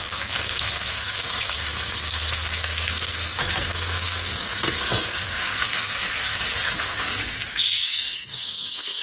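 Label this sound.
frying food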